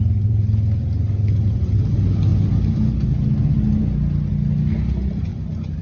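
A steady low motor drone, its pitch shifting up and down a little, with faint light clicks of a spatula stirring a thick sauce in a frying pan.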